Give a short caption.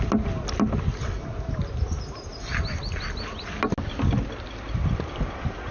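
A heavy knife cutting scores into a large whole fish on a metal tray, with a few sharp clicks as the blade meets the tray.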